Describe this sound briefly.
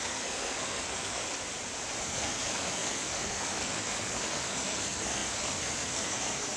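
Steady rush of water from a triple waterfall plunging over a limestone cliff.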